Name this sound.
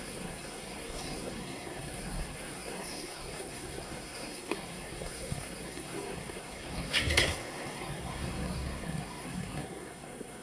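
insect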